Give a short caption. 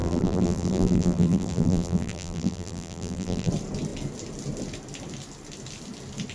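Thunderstorm.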